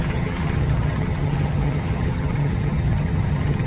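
Loaded truck's diesel engine and road noise heard from inside the cab while cruising on a highway: a steady, unbroken low drone.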